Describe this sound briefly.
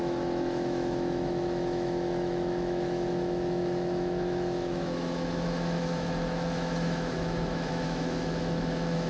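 Twin 200 hp outboard motors running hard as the boat planes at speed, a steady drone whose tones shift in pitch a few times, over the rushing of water and wind.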